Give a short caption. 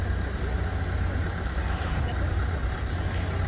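Pickup truck engine running as it drives slowly down a ship's loading ramp onto the quay, over a steady low rumble.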